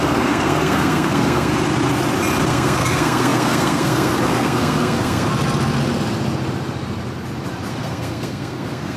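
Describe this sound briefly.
A train approaching and passing.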